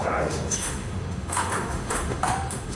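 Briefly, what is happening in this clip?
NEXY plastic table tennis ball being struck back and forth in a rally: a rapid, irregular series of sharp clicks as it hits the paddles and bounces on the table, with more taps from play at nearby tables.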